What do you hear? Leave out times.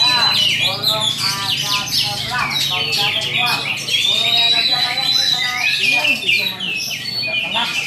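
Many caged songbirds singing at once: a dense, overlapping chorus of chirps, trills and whistles.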